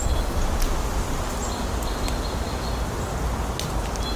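Small birds giving short, high, thin calls several times over a steady low rumble, with a sharp click near the end.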